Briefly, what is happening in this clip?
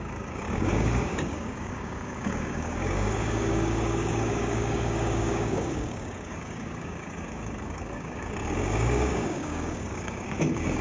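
Diesel engines of a backhoe loader and a farm tractor hauling a sand-laden trailer.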